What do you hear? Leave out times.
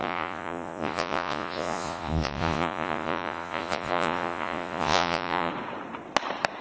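Many fireworks and firecrackers going off across the neighbourhood.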